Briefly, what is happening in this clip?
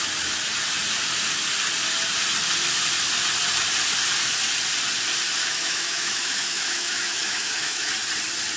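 Two N scale model trains running on the layout.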